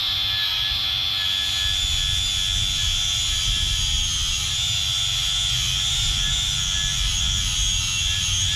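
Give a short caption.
Harbor Freight Earthquake XT 20V brushless 4½-inch cordless angle grinder running under load, grinding the face of a cast-iron brake rotor. Its high whine wavers as the pressure on the disc changes.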